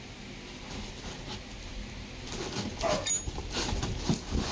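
Cardboard box being handled and shifted, with a dog barking repeatedly from about halfway through.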